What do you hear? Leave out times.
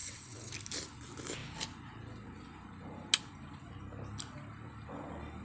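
Biting into and chewing a piece of fresh pineapple.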